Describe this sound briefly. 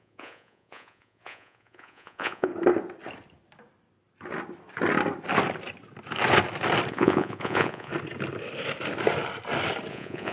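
Dry animal feed being scooped with a plastic bowl and poured from a sack into a plastic tub: several long spells of dense rattling and crackling, with a few light taps before the first pour.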